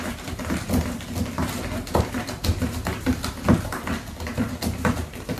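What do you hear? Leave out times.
Irregular light taps and scuffs from a kitten playing on a hardwood floor.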